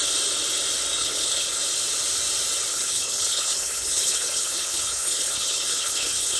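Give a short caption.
Brazing torch flame hissing steadily as it heats a copper refrigerant-line joint, brazing over a refrigerant leak.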